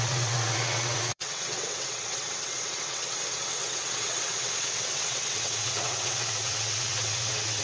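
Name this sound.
machinery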